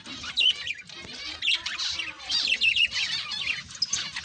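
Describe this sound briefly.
Java sparrows (Java finches) chirping: many short, high chirps overlapping one another, with sharp clicking notes throughout.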